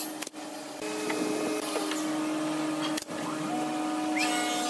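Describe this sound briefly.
Steady mechanical hum of workshop machinery, its held tones shifting abruptly several times.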